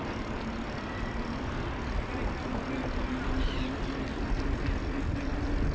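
Wind rumbling on the camera microphone and tyre noise from a bicycle rolling along a paved path. A steady low hum joins about two and a half seconds in, and a few short high chirps sound near the middle and near the end.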